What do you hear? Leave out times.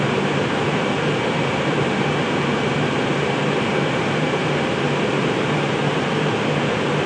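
Steady background room noise: an even hiss with a faint, thin high tone running through it, like a fan or air conditioner.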